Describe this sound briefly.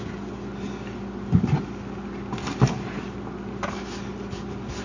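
Hands pressing and rolling soft sugar cookie dough on a countertop: scattered thumps and taps as palms and dough hit the counter.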